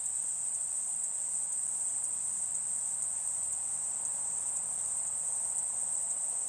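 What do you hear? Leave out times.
Steady high-pitched chorus of insects trilling without a break, with a few faint scattered clicks.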